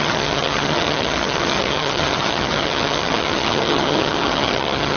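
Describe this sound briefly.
Rain falling steadily in a thunderstorm downpour.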